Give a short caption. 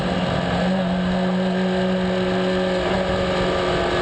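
Onboard sound of a sport motorcycle's engine running steadily at moderate revs at low road speed, with wind noise over the microphone.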